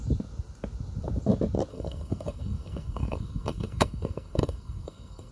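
Small screwdriver tip scraping and clicking against the plastic tab of a car's center-console flood-light housing, prying to release it. Irregular small clicks and scrapes, the sharpest about four seconds in.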